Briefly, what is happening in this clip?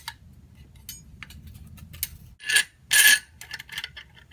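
Assembly of a metal bracket on a wood block.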